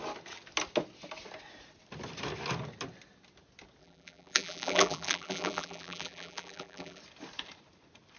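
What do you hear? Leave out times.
Hands prying and working a circuit board loose from a stripped CRT TV chassis: irregular clicks, snaps and rattles of plastic and metal parts with rustling of wires, in uneven bursts and short pauses.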